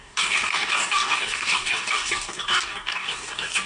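A whisk stirring melted cocoa butter and oil-based food colour in a glass measuring jug: quick liquid sloshing with many light clicks, starting about a third of a second in.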